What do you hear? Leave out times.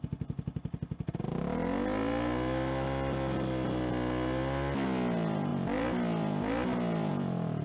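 Yamaha R15's single-cylinder four-stroke engine running through a Sakura carbon aftermarket muffler.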